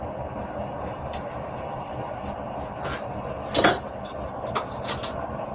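Steel tools clinking against a hot iron bar clamped in a bench vise while a twisting wrench is fitted to it: one loud clank about three and a half seconds in, with a few lighter clicks before and after, over a steady rushing roar.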